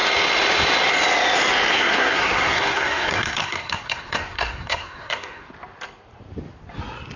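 Electric demolition jackhammer running on concrete, released about one and a half seconds in: its motor whine falls away, then a run of clicks grows sparser and fainter.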